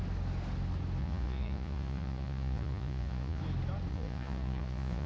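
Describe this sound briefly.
Mercury outboard motor on an inflatable dinghy running at a steady speed, with wind on the microphone.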